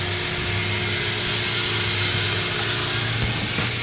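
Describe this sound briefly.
Vacuum cleaner running with a steady motor whine as its hose cleans the car's floor carpet.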